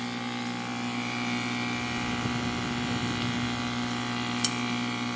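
Medium-frequency induction furnace running, with its cooling fans and water pump: a steady electrical hum with a faint whine over it. A light click about two-thirds of the way through.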